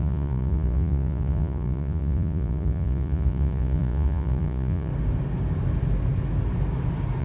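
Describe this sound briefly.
Steady low rumble of road and engine noise heard from inside a car driving along a city street.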